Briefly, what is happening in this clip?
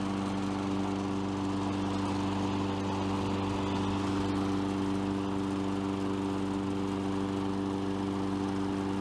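1990 Rally BP75AR lawnmower's 5 hp Briggs & Stratton Quantum single-cylinder four-stroke engine running at a steady speed.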